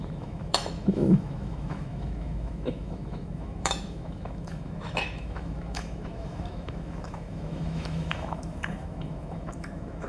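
A metal spoon clinking and scraping on a dinner plate during eating: several sharp clinks, the loudest about one second and three and a half seconds in. There is a brief low hum of a voice just after the first clink.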